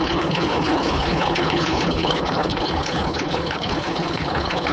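Electric anchor windlass paying out anchor chain, the motor running steadily while the chain links rattle through the gypsy as the anchor is lowered.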